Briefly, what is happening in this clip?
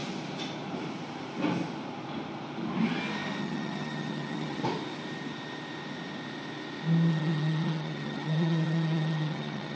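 Haas VF-6 CNC milling machine cutting a block of 4140 pre-hard steel under flood coolant, with coolant spray hissing throughout.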